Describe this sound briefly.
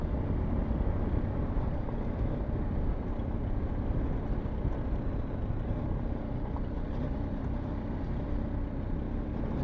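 Single-cylinder BMW G 310 GS motorcycle engine running steadily while riding a gravel track, mixed with wind and road noise.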